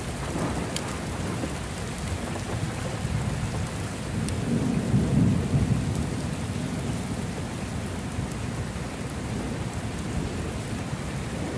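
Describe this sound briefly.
Heavy rain falling steadily with low rolling thunder.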